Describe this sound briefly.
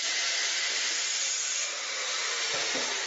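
Power cutting tool whirring as it cuts a sheet-metal battery hold-down bracket.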